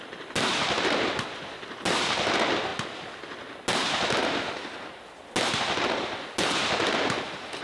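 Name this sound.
fireworks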